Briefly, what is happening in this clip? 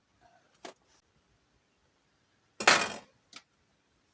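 Glass lid being put back on a Crock-Pot slow cooker and the pot handled: a few light clicks and knocks.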